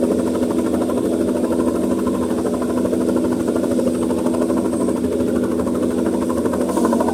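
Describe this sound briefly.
Light helicopter running on the ground with its main rotor turning before lift-off: a steady engine and rotor drone with a thin high whine over it.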